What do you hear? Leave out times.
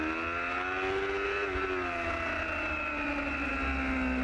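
Racing superbike's engine heard from an onboard camera at race pace, its pitch climbing and dropping again and again as the rider accelerates out of corners and rolls off for the next, with a steady low rumble underneath.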